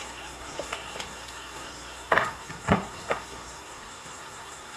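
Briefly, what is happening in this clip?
Bowls and chopsticks knocking and clinking at irregular intervals.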